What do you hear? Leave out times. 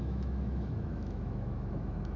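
Steady engine and road noise heard from inside a moving bus, the engine note shifting a few times as it speeds up and slows.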